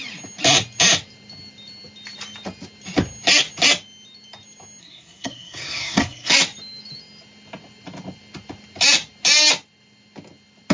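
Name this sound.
cordless drill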